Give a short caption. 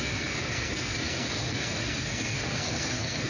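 Freight train flat and container wagons rolling past on the track: a steady rumble of wheels on rail.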